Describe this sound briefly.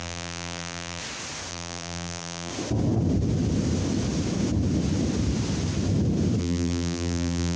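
Steady hiss of rain.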